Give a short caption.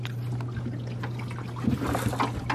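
Water lapping and trickling against the inflatable dinghy and the boat's hull, over a steady low hum.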